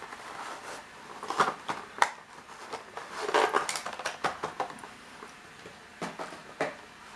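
A boxed model airliner being unpacked by hand: the box and packaging are handled, with scattered clicks, knocks and rustling.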